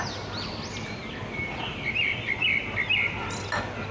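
Small birds chirping repeatedly, in quick arched calls, with a denser run of chirps in the middle. A spoon clicks twice against a glass bowl while dry flour coating mix is stirred.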